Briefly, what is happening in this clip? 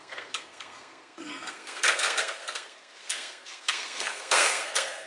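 Folding wire dog crate being collapsed: its wire panels rattle and clank against each other as they fold flat, in repeated bursts of metallic clattering.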